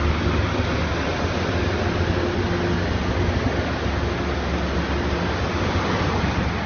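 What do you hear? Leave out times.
MBTA HSP46 diesel locomotive pushing a commuter train out of the station.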